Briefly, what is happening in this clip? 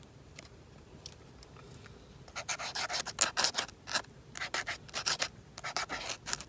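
A paint marker's nib scratching across paper in short bursts of quick strokes.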